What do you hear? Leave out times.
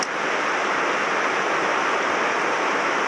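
Shallow mountain stream rushing over rocks in a steady, loud rush of water.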